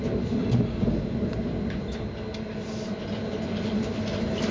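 Running noise of a Sm5 (Stadler FLIRT) electric commuter train heard from inside the carriage: a steady low rumble of wheels on track with a hum, and a few light clicks.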